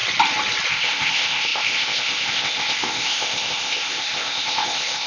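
Hot cooking oil sizzling steadily in a frying pan as pieces of fried chicken are lifted out with metal tongs, with a few light clicks of the tongs.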